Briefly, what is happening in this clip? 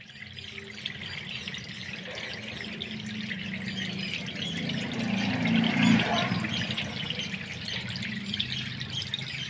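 Water trickling and splashing steadily, with a low hum underneath.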